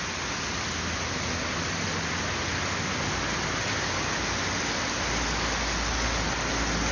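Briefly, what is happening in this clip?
Steady rushing noise of water.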